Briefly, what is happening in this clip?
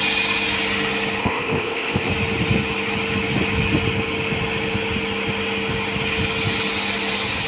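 Diesel engine of a Zoomlion truck-mounted crane running steadily.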